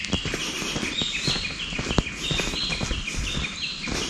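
Footsteps of a person walking, about two steps a second. Behind them runs a continuous high-pitched chirping that steps up and down in pitch.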